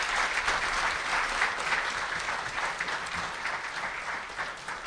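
Audience applauding, many hands clapping together; the clapping thins out and fades away toward the end.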